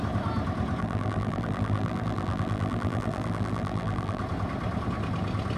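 Old farm tractor engine running steadily, a low, even engine note.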